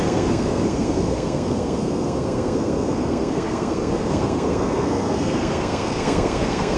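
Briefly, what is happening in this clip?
Ocean surf washing up the beach in a steady rush of waves.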